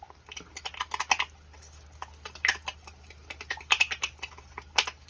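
A stick stirring thick acrylic paint and pouring medium in a small pot: many quick, irregular clicks and taps as it knocks against the pot's sides.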